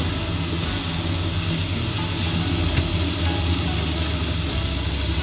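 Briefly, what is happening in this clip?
Green pepper strips sizzling in a frying pan on a gas stove over a steady low hum.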